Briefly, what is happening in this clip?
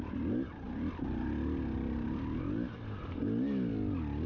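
Enduro motorcycle engine running hard, its revs rising and falling over and over as the throttle is worked.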